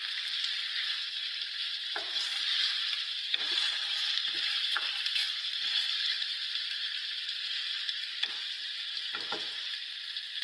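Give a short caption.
Boneless chicken thigh cubes sizzling steadily in hot oil with ginger-garlic paste in a non-stick wok while being browned, with a spatula scraping and turning them every so often.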